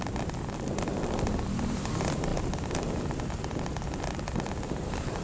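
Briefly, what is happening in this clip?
Wind buffeting the microphone on a moving Honda Revo FI motorcycle, with the bike's small four-stroke engine running steadily underneath.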